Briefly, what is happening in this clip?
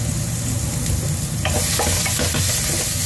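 Sliced onions sizzling in hot oil in a frying pan, a steady hiss scattered with sharp little pops and crackles.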